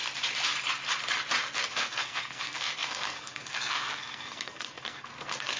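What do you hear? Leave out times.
Dry yellow rice poured from its packet onto uncooked white rice in a pot: a dense patter of grains hitting and rattling, with the packet crinkling.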